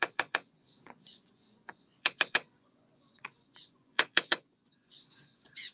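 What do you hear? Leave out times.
A mason's hammer and trowel tapping and clinking on fired clay bricks as they are bedded into wet mortar.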